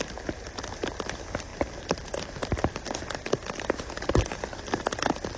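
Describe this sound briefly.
Scattered raindrops tapping at irregular intervals, a few louder single drops standing out, over a low steady background hiss.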